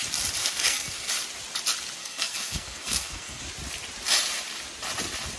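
Footsteps through dry fallen leaves: an irregular series of rustling steps.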